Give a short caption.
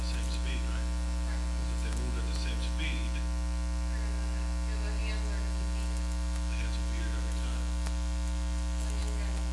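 Loud steady electrical mains hum with a stack of overtones, and faint scattered clicks and rustles beneath it.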